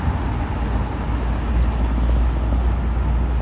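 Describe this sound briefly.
Deep steady rumble of the large cruise ferry Viking Glory moving past.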